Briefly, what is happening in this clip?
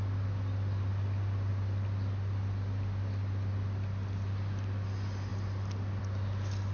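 A steady low machine hum with fainter higher tones above it, unchanging in level, with a few faint ticks over it.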